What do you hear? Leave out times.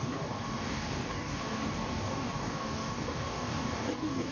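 Alstom NS-16 rubber-tyred metro train running between stations, heard from inside the driver's cab.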